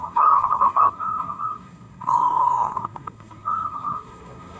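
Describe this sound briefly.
Zebra doves (perkutut) cooing and answering one another.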